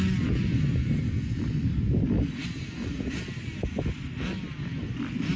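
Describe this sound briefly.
A full field of motocross bikes idling and revving at the starting gate, many engines overlapping in a dense, continuous drone, with throttles blipped up and down again and again.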